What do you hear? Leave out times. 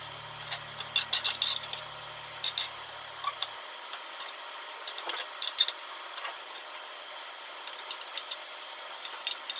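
Metal slotted turner clicking, tapping and scraping against a rectangular tamagoyaki pan as a rolled egg omelette is turned, in quick irregular knocks over a faint steady hiss.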